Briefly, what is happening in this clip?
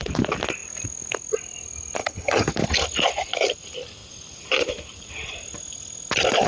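Bare hands digging and scooping wet soil out of a hole in grassy ground.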